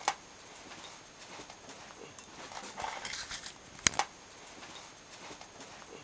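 Light clicks and knocks of a webcam being handled, over a steady background hiss, with one sharp click about four seconds in.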